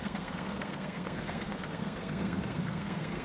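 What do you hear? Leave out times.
Model Class 47 diesel locomotive running on garden railway track: a steady low hum with a few sharp clicks of wheels on rail joints.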